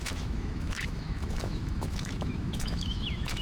path of seasons, forest edge, piramida - mud walk, cuckoo
Maribor, Slovenia, 28 April